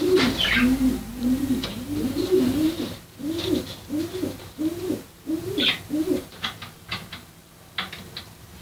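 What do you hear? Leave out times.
Racing pigeons cooing.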